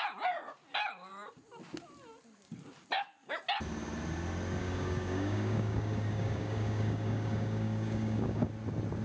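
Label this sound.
dog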